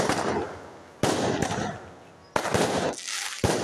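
Aerial fireworks bursting overhead: four sharp bangs a little over a second apart, each followed by a crackling spray that fades away.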